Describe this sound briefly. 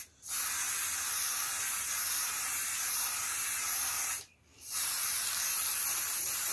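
Aerosol spray-paint can hissing in on-off bursts as blue paint goes onto the lamp shade.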